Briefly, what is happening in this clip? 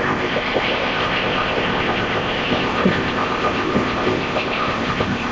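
Diesel locomotive engine running steadily as the model Canadian Pacific freight train passes.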